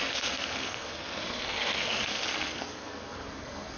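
A mountain bike rides past on a dirt road, its tyres hissing on the loose dirt. The sound swells about two seconds in, then fades.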